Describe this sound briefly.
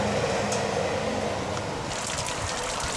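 Water splashing and sloshing as hands wash cut leafy greens in a basin of water, with several louder splashes from scooping and pouring water over them, over a steady background hiss.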